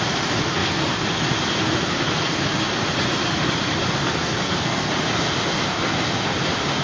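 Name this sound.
train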